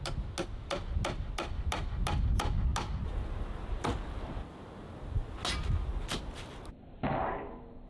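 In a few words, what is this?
hammer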